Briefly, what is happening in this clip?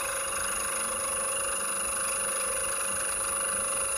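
Electric motor driven by a Mitsubishi FR-E800 frequency inverter.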